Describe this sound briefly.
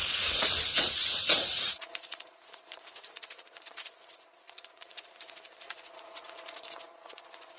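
Dry, ripe wheat stalks crackling and rustling as they are cut by hand during harvest: a dense, hissing crackle full of small snaps.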